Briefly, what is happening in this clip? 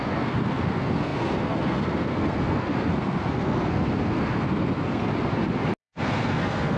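Loud, steady rush of wind and road noise from a car driving through a road tunnel, with the microphone held out of the side window.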